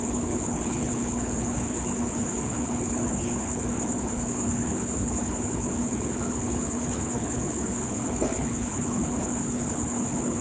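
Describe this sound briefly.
Crickets trilling in one continuous high-pitched band over a steady low hum and even background noise.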